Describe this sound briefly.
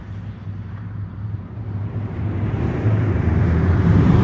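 Cars passing one after another on a highway, each a whoosh of tyre and engine noise that swells and fades, over a steady low traffic rumble.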